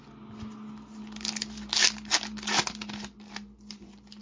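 Trading cards being handled and a foil card packet crinkled and torn open. The loudest rustling and crackling comes in a cluster about two to three seconds in.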